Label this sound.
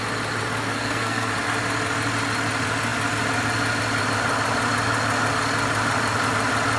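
car engine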